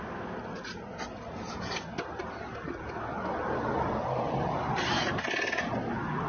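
Cordless drill-driver backing a screw out of a scooter's plastic nose panel, running in one short burst about four and a half seconds in, with a few clicks of handling before it.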